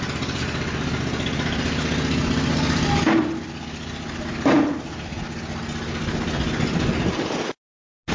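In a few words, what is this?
engine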